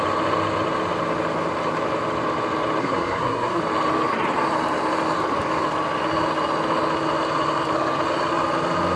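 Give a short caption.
Sur-Ron electric dirt bike under way: the electric motor and chain drive whine steadily over road noise.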